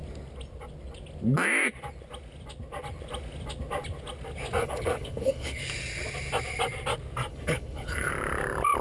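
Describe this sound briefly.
Hand-held duck call blown in quacks.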